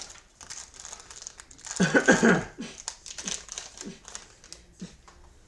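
Plastic wrapper of a Prizm football card cello pack crinkling as it is handled and torn open, with the loudest burst of crinkling and tearing about two seconds in.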